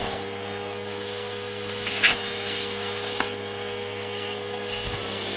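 Vacuum cleaner running steadily with its hose wand on carpet, sucking up dirt and small debris that clicks and rattles up the hose. A louder hissing rush comes about one and a half seconds in and lasts a second or so.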